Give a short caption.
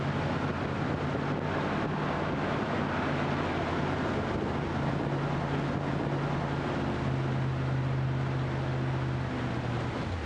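Jet boat running at speed on a river: a steady engine drone under the rush of water and wind buffeting the microphone.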